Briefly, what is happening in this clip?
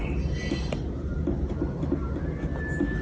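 Stylus tapping and stroking on an iPad's glass screen while drawing.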